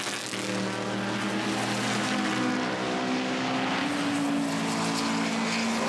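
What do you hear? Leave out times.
Historic race cars passing in a close stream through a corner, their engines running hard at high revs. Several engine notes overlap, and the pitch rises and falls as each car goes by.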